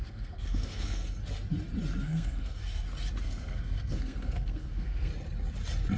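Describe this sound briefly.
Steady low hum of a car cabin, with faint rustling of a paper napkin and soft chewing as two people eat sandwiches.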